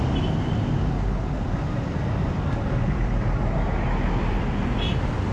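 Busy city street ambience: a steady din of road traffic passing, with voices in the background.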